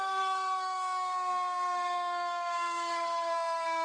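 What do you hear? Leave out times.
Fire engine siren wailing, its pitch falling slowly.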